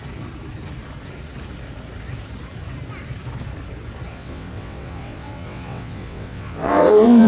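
Amur tiger giving one loud, moaning call close to the end, lasting under a second and dropping in pitch as it ends. She is calling for her keeper to open the closed den door.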